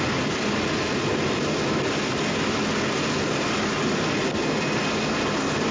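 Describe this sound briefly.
Airbus A380's four Engine Alliance GP7200 turbofans running at taxi power as the airliner rolls past: a steady, loud jet rush with a faint high whine.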